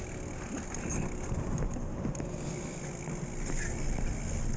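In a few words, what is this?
wind noise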